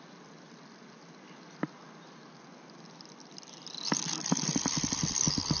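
A child's spincast reel being cranked: a high, whining whir with fast small ticks starts about four seconds in, the line winding back onto the reel. Before that there is faint steady hiss and a single sharp click.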